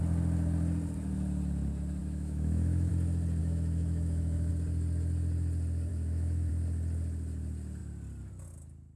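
John Deere Gator utility vehicle's petrol engine running under load as the 4x4 climbs a grassy slope. The revs dip briefly, then pick up again about two and a half seconds in, and the sound fades and cuts off near the end.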